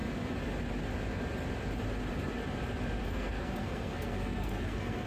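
Panasonic FSV VRF outdoor condensing units (U-20ME1H8) running after cutting in, a steady airy fan noise over a low hum.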